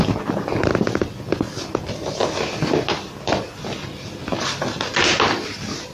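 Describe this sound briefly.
Large sheet of paper rustling and crinkling as it is folded over and creased by hand, in short scattered strokes.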